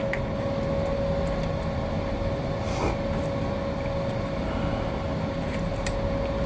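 A few faint, sharp metallic clicks of .22 rimfire cartridges being handled and pushed one by one into a revolver's cylinder, over a steady hum.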